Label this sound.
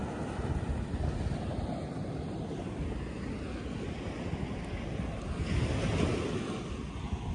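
ocean surf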